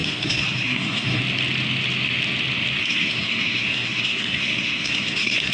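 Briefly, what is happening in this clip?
Freezing rain falling steadily on the eagle nest, a continuous hiss with many small ticks as drops and ice pellets strike sticks, feathers and the microphone.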